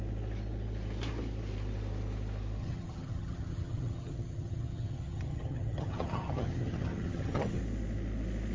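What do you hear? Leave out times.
New Holland mini excavator's diesel engine running steadily at working speed, a constant low hum, with a few short knocks and clatters as the bucket digs in the stream.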